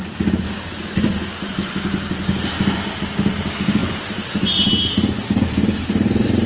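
Motorcycle engine running through a homemade exhaust, putting unevenly with throttle blips, then held at a steadier, higher rev near the end.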